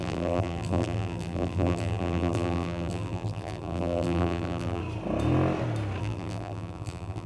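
Small ATV engine revving up and down repeatedly as it is ridden, with scattered clicks and knocks.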